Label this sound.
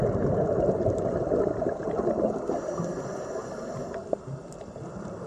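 bubbles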